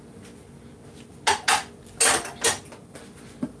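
Kitchen items clinking and clattering against hard surfaces: about five sharp clinks in two quick clusters a little past the middle, as things are handled around a glass mixing bowl of salad.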